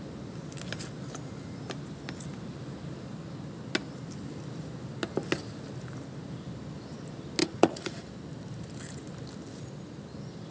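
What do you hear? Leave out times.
Scattered short, sharp clicks and taps, a dozen or so.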